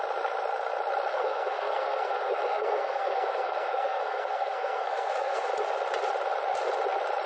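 Diesel engine of a JCB 3DX backhoe loader running steadily under load while its rear arm swings a bucket of earth over a tractor trolley, heard as an even mechanical drone. A few faint knocks come near the end.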